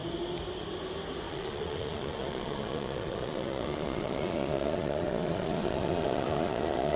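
Alstom Movia R151 metro train accelerating away from the platform, its motors whining in a steadily rising pitch over a running hum, getting louder as the cars pass.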